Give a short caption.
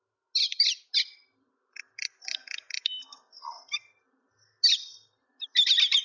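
Small birds chirping in quick runs of short, high, sweeping calls.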